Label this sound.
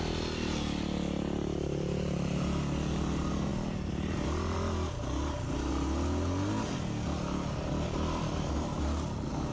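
motorcycle engine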